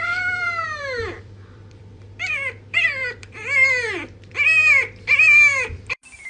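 A pet's drawn-out calls, each rising then falling in pitch: one long call, then five shorter ones about a second apart.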